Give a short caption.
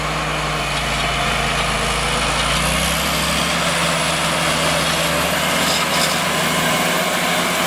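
John Deere 8320RT tracked tractor's 9-litre six-cylinder PowerTech diesel running under load while pulling a semi-mounted reversible plough.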